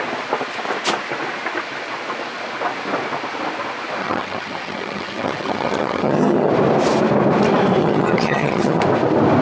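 Thunder rumbling loudly, starting suddenly about six seconds in and rolling on unevenly for about four seconds.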